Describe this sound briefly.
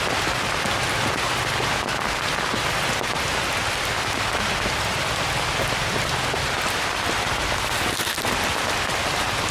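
Steady rain falling on forest foliage, with many sharp ticks of large drops striking close by.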